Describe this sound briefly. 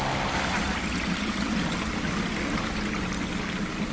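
Small boat moving on the water: a steady wash of water with a low, even hum underneath.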